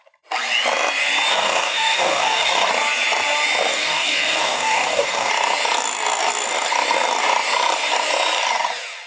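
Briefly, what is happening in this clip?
Handheld electric mixer running, its beaters creaming soft butter and sugar in a glass bowl.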